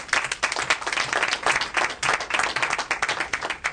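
Audience applauding: many people clapping together, dense and steady, thinning out near the end.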